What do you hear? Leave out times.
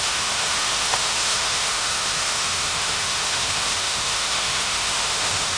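Sliced king oyster mushrooms sizzling in plenty of hot oil in a nonstick frying pan as they brown, a steady hiss. A few light clicks come from the utensils turning the slices.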